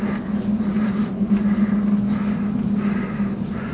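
Footsteps of a person walking down a carpeted corridor, about two steps a second, over a steady low hum.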